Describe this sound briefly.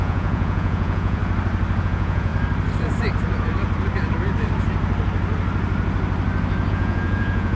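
A faint emergency vehicle siren sounds over a steady low hum. It gives about four slow wails, each rising and falling.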